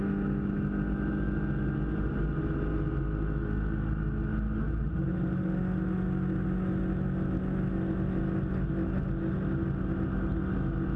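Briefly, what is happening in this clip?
1.6-litre race car engine heard from inside the cabin, running hard on track at fairly steady high revs.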